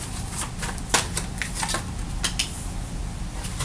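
Tarot cards being shuffled and handled by hand: irregular soft clicks and flicks of card stock. A card is drawn from the deck and laid on a wooden table.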